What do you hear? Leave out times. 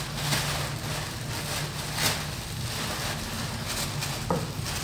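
A crinkly sheet rustling and crackling as a mother cat and kitten wrestle on it.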